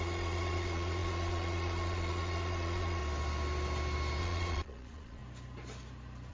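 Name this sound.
air pump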